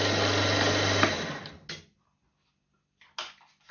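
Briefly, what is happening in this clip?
Small milling machine's spindle running steadily while drilling small holes in a brass part.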